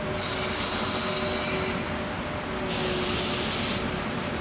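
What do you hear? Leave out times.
EF81 electric locomotive hauling a container freight train, pulling slowly into the station.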